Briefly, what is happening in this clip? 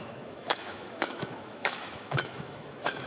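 Badminton rally: racket strings striking the shuttlecock in a quick series of sharp cracks, with brief shoe squeaks on the court floor between shots.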